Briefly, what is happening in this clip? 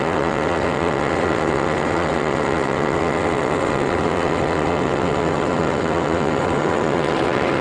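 Engine and propeller of a powered paragliding aircraft running steadily in flight, heard close up from on board as a loud, even drone with wind noise over it.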